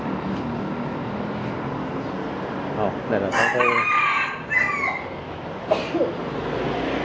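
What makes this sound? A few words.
rooster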